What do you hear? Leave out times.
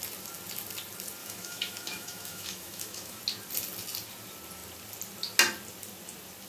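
Rice-flour bondas deep-frying in oil in a kadai over medium heat: a steady sizzle with frequent crackles and pops.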